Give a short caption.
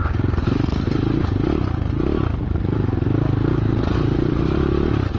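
Pit bike engine running under way, close to the rider, its pitch rising and falling with the throttle.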